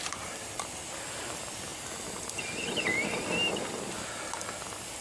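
Wood campfire of split logs crackling, with a few sharp pops scattered through, and a log knocking into place at the start. A short wavering high chirp comes in about three seconds in.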